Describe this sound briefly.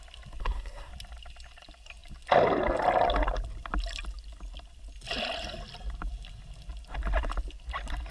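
Underwater sound heard through a diver's camera: a steady low rumble of water with scattered knocks and clicks.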